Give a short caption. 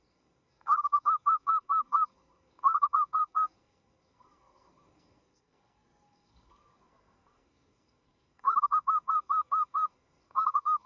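Zebra doves cooing.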